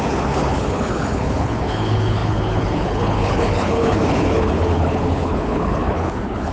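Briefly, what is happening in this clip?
Road traffic noise, with a motor vehicle passing.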